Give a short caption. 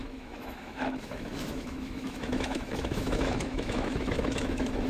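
Santa Cruz Megatower enduro mountain bike riding down a dirt trail: tyres rolling over dirt and rocks, wind on the microphone, and knocks and rattles from the bike over bumps. A steady low hum runs under it.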